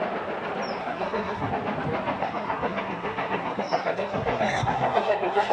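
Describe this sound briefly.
Steam-hauled train running past on the line, its wheels clattering rhythmically over the rail joints, with birds chirping over it.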